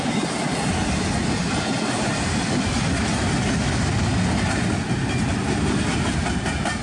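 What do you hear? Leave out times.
Double-stack intermodal well cars rolling past on steel wheels: a steady rumble and rush of wheels on rail.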